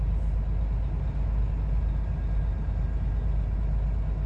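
Semi truck's diesel engine droning steadily with road noise, heard inside the cab while driving.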